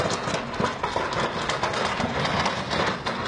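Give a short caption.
Snowplough truck's engine running as it pushes snow along the street with its front blade, with a steady run of sharp clicks and knocks over it.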